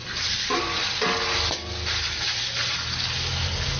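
Raw pork pieces dropped into a hot wok of oil with sautéed garlic and onion, sizzling hard as they hit: the frying starts about a third of a second in and holds steady. A few short metallic clanks and scrapes of the container against the wok come in the first two seconds.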